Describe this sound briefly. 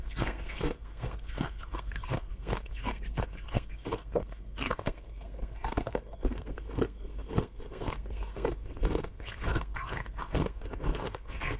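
Hard ice being bitten and chewed: a steady run of crisp cracks and crunches from a frozen ice bar dipped in matcha powder.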